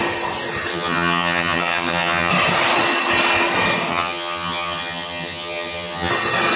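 Vacuum cleaner running with a steady motor whine, its hose sucking through litter and roaches on a bedroom floor. The suction noise swells about a second in, eases in the middle and swells again near the end as the nozzle moves.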